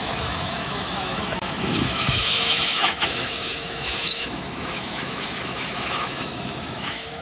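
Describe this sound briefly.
Vacuum cleaner sucking through a ribbed hose, its nozzle worked over the camshafts of an open cylinder head.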